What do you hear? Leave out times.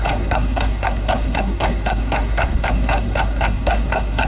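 Clock ticking in a fast, steady rhythm, gradually growing louder, over a faint low hum.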